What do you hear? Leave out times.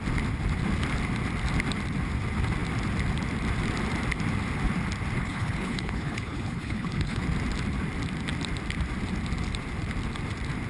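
Gale-force mountain wind blasting over an action camera's microphone.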